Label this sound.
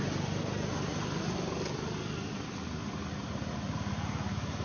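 vehicle engine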